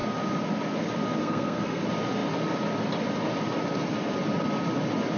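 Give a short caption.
Diesel bulldozers and loaders running steadily as they work sand.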